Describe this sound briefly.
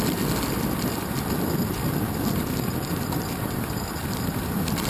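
Wind buffeting the microphone of a GoPro Hero 2 mounted on a moving bicycle's handlebars: a steady, low rumbling roar, with road noise from the ride mixed in and a few faint clicks.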